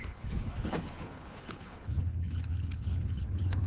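A few scattered clicks and knocks. Then, about two seconds in, a steady low rumble starts: the drone of a boat at sea.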